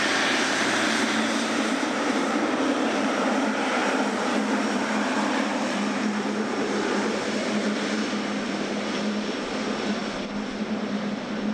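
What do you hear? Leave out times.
Air Canada Boeing 777-300's twin jet engines running at taxi power as the airliner rolls past.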